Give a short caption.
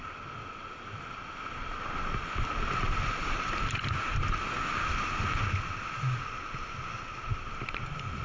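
Rushing creek whitewater heard from a GoPro on a paddling kayaker, with water buffeting the camera in irregular low thumps.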